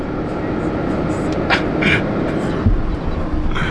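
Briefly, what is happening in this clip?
Car cabin noise while driving: a steady low road and engine rumble, with a few short clicks.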